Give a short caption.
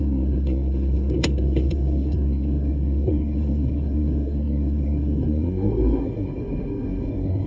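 Light clicks and rustling.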